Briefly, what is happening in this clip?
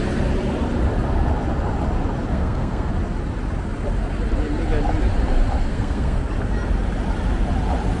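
Street traffic: cars driving over cobblestones, with several passing one after another over a steady low rumble. People's voices can be heard in the street.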